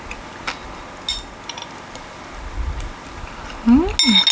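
Metal spoon clinking against a ceramic bowl while eating: a few faint taps, then a loud ringing clink near the end. Just before it there is a short hummed 'mm'-like voice sound that rises and falls.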